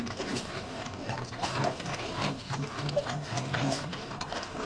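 Water pouring in a steady stream from a large plastic water-cooler bottle into a cooking pot, splashing and gurgling: the pot is being refilled with fresh water after the first boil's water was changed.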